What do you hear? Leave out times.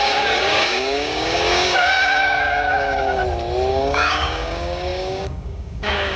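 Film soundtrack of a car chase: the white Lotus Esprit S1's engine revving, its pitch sweeping up and down, with a brief tyre squeal.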